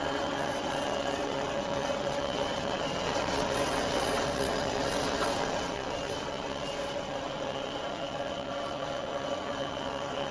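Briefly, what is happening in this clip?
DP85-III twin-screw corn puff extruder running in production: its electric drive motor, gearbox and screws make a steady machine hum with a constant high whine.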